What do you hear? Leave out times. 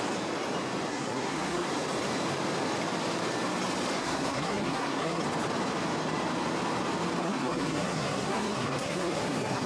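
Hong Kong double-decker electric tram running along its street track: a steady rumble of steel wheels on rails under a low hum that shifts in pitch.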